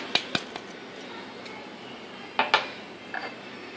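Small glass bowl clinking against a larger glass mixing bowl as ground spice mix is tipped out of it: three quick clinks in the first half second, a couple of fainter ones after, then another short clatter about two and a half seconds in.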